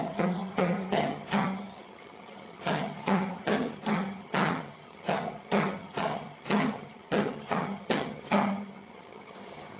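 Mridangam struck in a slow, even series of strokes, about two to three a second, many ringing with the drum's tuned pitch. The strokes break off briefly about two seconds in and stop near the end.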